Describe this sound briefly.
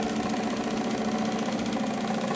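A steady machine hum made of several pitched tones.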